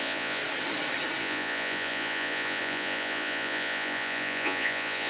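Bathroom sink tap running steadily, its stream splashing onto a ceramic water-filter element as it is rinsed and scrubbed with a sponge. A couple of small ticks come about three and a half and four and a half seconds in.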